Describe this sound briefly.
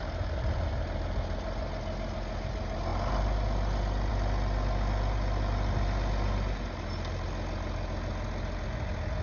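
John Deere 4630's six-cylinder diesel engine idling steadily, a low even rumble with a few brief clicks over it.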